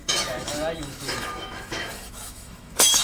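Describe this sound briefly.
Three sharp metallic clanks, each with a short ring.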